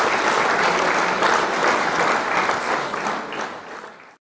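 Applause, many hands clapping in a dense, even patter, fading out and stopping about four seconds in.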